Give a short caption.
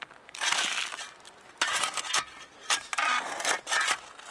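Steel shovel digging into river gravel: the blade scrapes and crunches into the stones in irregular bursts, one scoop after another, with pebbles clattering against each other.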